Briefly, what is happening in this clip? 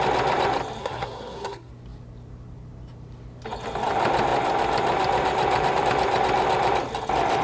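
Singer electric sewing machine stitching seams in runs, with the pieces fed through one after another.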